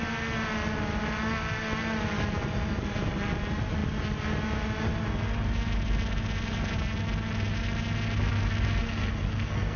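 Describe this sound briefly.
V303 quadcopter's motors and propellers whining steadily as it flies, heard close up on its onboard camera's microphone. The stacked whine wavers up and down in pitch as the motor speeds shift to hold the drone in the air.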